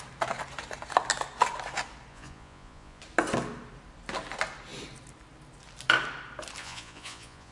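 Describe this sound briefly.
Phone packaging being handled by hand: plastic bags crinkling and the cardboard box and paper manual being shifted, in clusters of rustles, knocks and clicks.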